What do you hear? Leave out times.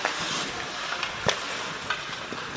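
Ice hockey play in an indoor rink.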